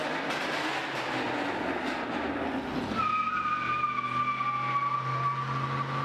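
Car engine running hard through a burnout. About two and a half seconds in, the spinning tyres start a steady, high-pitched squeal over the engine's steady note.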